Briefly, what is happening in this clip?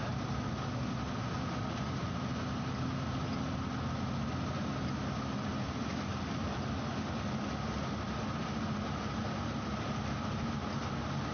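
Bus engine and road noise while the bus drives along steadily, a continuous drone.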